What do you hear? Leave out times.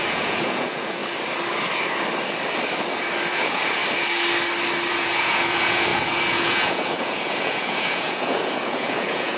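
Airbus A330-200's twin jet engines running at taxi power as the airliner turns onto the runway. A steady high whine sits over a broad even rumble, with a lower hum that comes and goes.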